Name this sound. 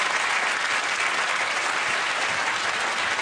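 applause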